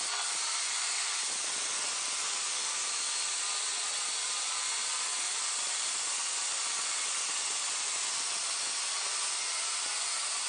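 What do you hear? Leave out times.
A corded angle grinder and a small right-angle die grinder grinding the steel rails of an equipment rack at once: a steady, continuous high grinding hiss.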